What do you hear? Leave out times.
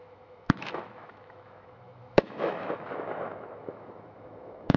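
Mad Ox Velociraptor 22-shot consumer fireworks cake firing, with sharp bangs of its shells at irregular intervals.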